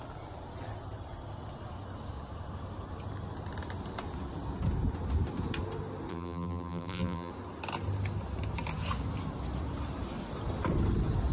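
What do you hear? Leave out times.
Clicks and handling noise while getting out of the truck cab.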